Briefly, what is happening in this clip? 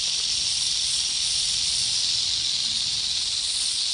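Snake hissing: a continuous, steady high-pitched hiss.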